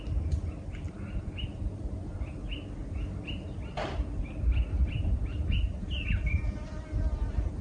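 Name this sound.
bird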